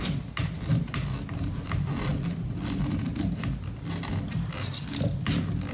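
Hands handling the plastic parts and wiring of a Traxxas Slayer Pro RC truck chassis: scattered small clicks, ticks and rustles over a steady low hum.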